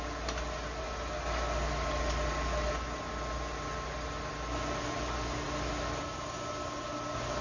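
Steady drone of running plant-room machinery: a low rumble with a few constant tones held above it.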